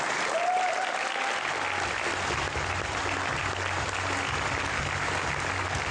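Audience applauding, a dense steady clatter of many hands clapping, with a short rising cheer from the crowd about half a second in.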